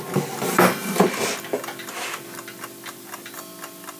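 Small old wind-up mechanical clock ticking quickly and evenly, running. Its first second or so is covered by a few knocks from the clock being handled, the loudest a little under a second in.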